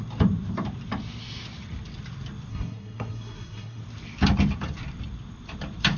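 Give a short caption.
Hand tools clanking and scraping against the rusty shock absorber mount of a Ford F-250 truck: scattered metallic knocks.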